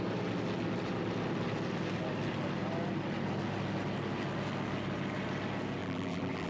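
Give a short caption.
A formation of light propeller planes, biplanes among them, flying over with the steady drone of several piston engines.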